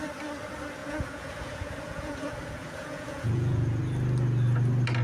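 Honeybee colony buzzing steadily in a faint hum. About two-thirds of the way in, a louder, lower steady hum joins it, and a brief sharp rustle or click comes near the end.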